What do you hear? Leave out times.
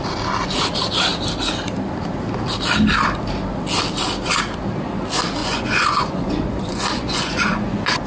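Kitchen knife slicing through a peeled mango and knocking on a bamboo cutting board, in irregular short taps and scrapes.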